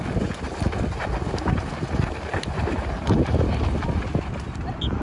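Youth footballers running and kicking balls on a sandy pitch: scattered thuds of kicks and footsteps over a low rumble, with voices calling out across the field.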